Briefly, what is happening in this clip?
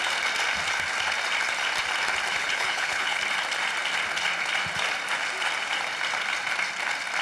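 A large crowd applauding in a hall.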